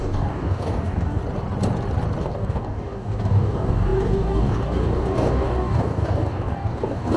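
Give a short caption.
Ride on a motor two-wheeler through city lanes: steady engine and road rumble with wind buffeting the microphone.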